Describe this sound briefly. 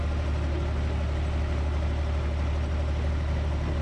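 Universal 445 DT tractor's diesel engine running steadily under way, heard from inside the cab.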